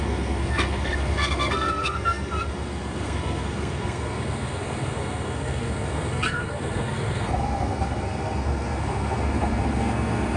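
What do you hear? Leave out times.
Heavy diesel engine of earthmoving machinery running steadily.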